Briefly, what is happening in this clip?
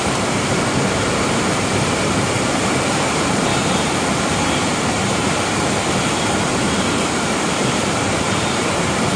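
Fast-flowing floodwater rushing through a street, a steady loud rush of water.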